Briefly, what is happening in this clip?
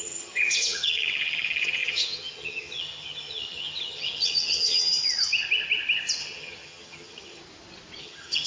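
Several songbirds singing in turn: short trilled phrases and chirps.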